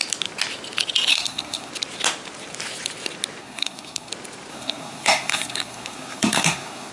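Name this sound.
phone casing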